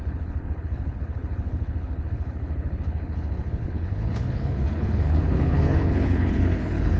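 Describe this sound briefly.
Honda Monkey 125's single-cylinder four-stroke engine idling at a stop.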